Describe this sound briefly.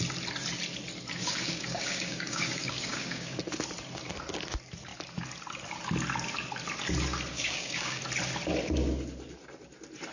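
Tap water running into a bathroom sink, unsteady in level, with a few louder bumps.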